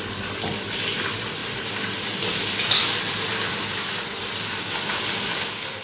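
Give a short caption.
Raw chicken pieces sizzling as they go into hot oil with sautéed garlic, onion and ginger in a stainless steel pot, with scattered knocks and scrapes as the pieces are dropped in and stirred with a wooden spoon.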